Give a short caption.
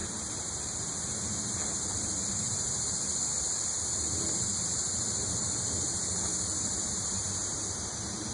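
Cicadas buzzing in the summer trees.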